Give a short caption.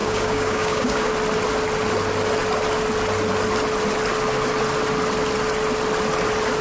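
Subliminal audio track: a steady 432 Hz pure tone held over a constant rushing, water-like noise. Underneath, a faint low hum switches on and off irregularly.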